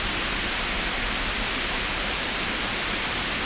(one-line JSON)
{"title": "Secluded valley bleeping creature", "date": "2021-06-06 11:00:00", "description": "broadband masking noise from a waterfall...various bird sounds penetrate...branch falls...", "latitude": "37.93", "longitude": "127.65", "altitude": "204", "timezone": "Asia/Seoul"}